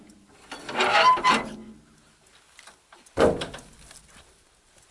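Rear door of a metal livestock trailer being unlatched and swung open: a latch click, about a second of metal scraping with a brief squeak, then a loud knock about three seconds in.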